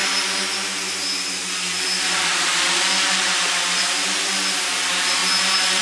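RC tricopter's three electric motors and propellers whirring steadily in low forward flight, dipping slightly in loudness about a second or two in before rising again.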